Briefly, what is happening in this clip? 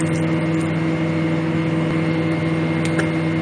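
Electric hand mixer running steadily at an even speed, its motor giving a constant hum as it beats cake batter.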